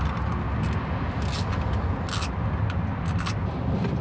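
Scattered light clicks and knocks of a throttle body and small metal parts being handled, over a steady low hum.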